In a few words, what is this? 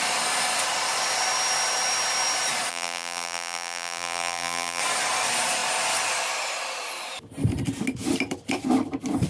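power tool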